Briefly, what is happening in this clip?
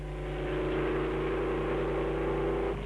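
Racing car engine running at speed in two stretches.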